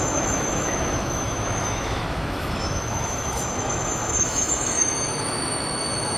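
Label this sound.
ambient noise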